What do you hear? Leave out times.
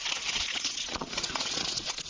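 Dry, dead banana leaves hanging on the plant rustling and crinkling continuously, a dense papery crackle of many small clicks.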